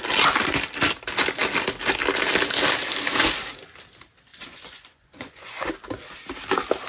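Clear plastic sleeve crinkling as it is slid off a rolled diamond-painting canvas, stopping about three and a half seconds in; after that only faint handling sounds.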